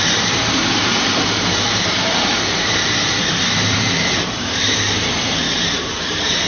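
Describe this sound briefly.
Märklin Metallbaukasten E60 model locomotive running, its geared-down Märklin 1022 electric motor whirring through the reduction gearing while the metal wheels roll on the track.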